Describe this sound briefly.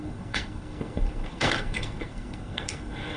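Sharp clicks and snaps of fingers and nails prying at clear plastic teeth aligners, which are held tight on the teeth and won't come out.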